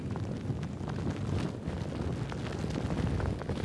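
Wind buffeting the microphone in a loud low rumble, with scattered crackles and pops from a wood fire burning in a fire-pit grill.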